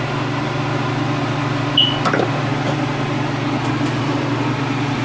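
Steady low hum of a kitchen appliance, with a brief clink and a light knock about two seconds in.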